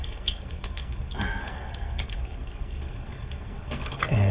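Plastic parts of a Deluxe Astro Megazord toy clicking and rattling as it is handled and transformed, heard as a run of small irregular clicks. There is a short rustle about one and a half seconds in, and a brief low hum near the end.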